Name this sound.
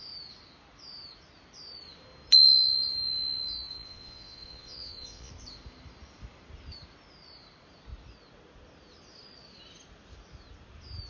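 tuning fork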